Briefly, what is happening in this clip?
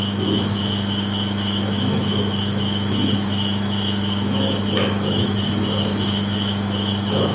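A cricket chirping in a rapid, even pulse that never stops, over a steady low hum.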